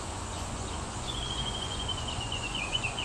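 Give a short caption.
Bird calls over a steady background hiss.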